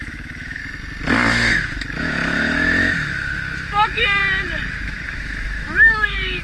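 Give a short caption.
Kawasaki KX250F single-cylinder four-stroke dirt bike engine running and revving while ridden.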